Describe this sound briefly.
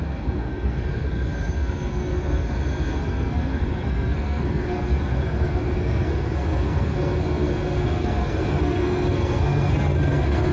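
Trenitalia E414 electric locomotive hauling an Intercity train into the station along the platform.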